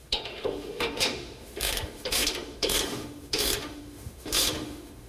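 Hand ratchet with a 24 mm socket, clicking in a series of short bursts, one on each back swing of the handle, as it tightens down a tow hook bolt.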